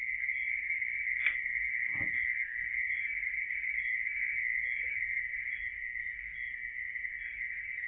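A steady, high chorus of night insects, crickets, trilling without a break. There is a single click about one and a half seconds in, followed by a short low sound that falls away.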